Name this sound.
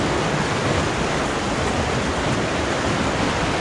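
river rapids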